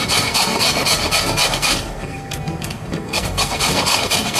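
Peeled bottle gourd (lauki) being grated on a flat stainless-steel hand grater: quick, even rasping strokes about four or five a second. The strokes pause for a second or so in the middle, then start again.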